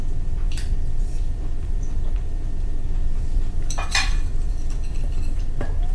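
Eating utensil knocking and scraping on a dish, with one louder ringing clink about three and a half seconds in, over a steady low hum.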